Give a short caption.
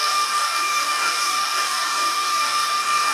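Steady whirring rush with several steady high whining tones from the powered-up electrical and cooling equipment in an MH-60 Jayhawk helicopter's cabin.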